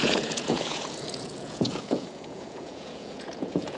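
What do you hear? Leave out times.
Water lapping around a small boat while a magnet-fishing rope is hauled in by hand.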